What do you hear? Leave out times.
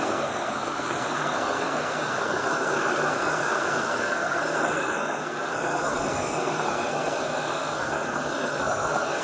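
Electric heat gun blowing steadily on freshly sprayed paint to dry it.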